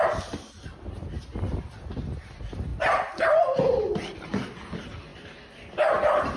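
French bulldog barking at another dog in sharp bursts: single barks at the start, two more a little past halfway with the second trailing into a falling whine, then a quick run of four barks near the end.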